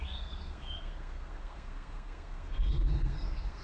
Rue Léon Metz, Esch-sur-Alzette, Luxemburg - cars hitting manhole percussion
cars at the nearby junction hit a manhole cover, which can be heard in a tube, 50m away under this bridge
(Sony PCM D50, Primo EM272)